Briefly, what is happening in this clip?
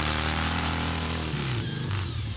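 Chainsaw powered by a Harley-Davidson V-twin motorcycle engine, running at full throttle and cutting through a big log.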